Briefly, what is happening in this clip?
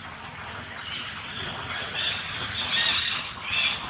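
Small birds chirping faintly in short, high calls repeated throughout.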